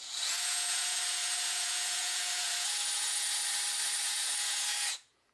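Cordless DeWalt drill/driver running steadily for about four and a half seconds as it drives a screw. Its motor whine steps up in pitch about three seconds in, then stops suddenly.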